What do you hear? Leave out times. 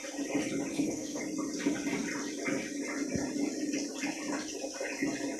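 A steady rushing like running water, with many small, irregular crackles over it as a young otter chews dry food pellets.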